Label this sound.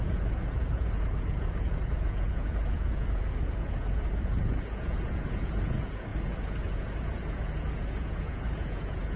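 car engine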